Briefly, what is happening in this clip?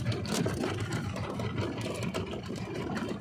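Suzuki outboard motor running steadily at low trolling speed, with scattered light clicks and knocks.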